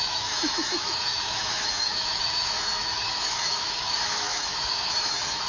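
Cordless angle grinder running steadily with a constant high motor whine, its pad rubbing over a round piece on a wooden board.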